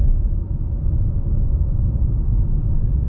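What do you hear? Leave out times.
Steady low rumble of a car driving on a paved road, heard from inside the cabin: tyre and engine noise.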